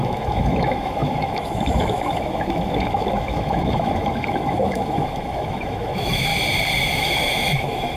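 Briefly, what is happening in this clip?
Underwater ambience picked up by a diver's camera.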